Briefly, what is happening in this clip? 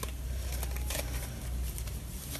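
Deck of tarot cards being shuffled by hand, faintly: many short, irregular flicks and clicks of card on card, over a low steady hum.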